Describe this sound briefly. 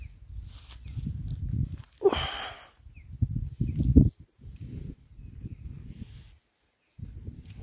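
Irregular thuds and scuffs as rocks are packed into the soil around the root of a young cashew tree to hold it upright.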